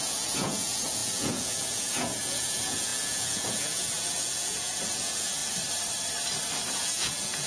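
Southern Railway King Arthur class 4-6-0 No. 30777 Sir Lamiel moving slowly past at close range, with a steady steam hiss and soft regular beats about every three-quarters of a second.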